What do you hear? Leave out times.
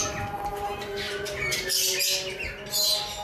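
Caged pet parrots chirping and squawking in about five short, high-pitched bursts.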